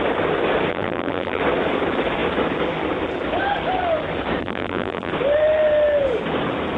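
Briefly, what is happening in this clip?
Steady hiss of the open audio feed from the New Shepard crew capsule, with faint crew voices.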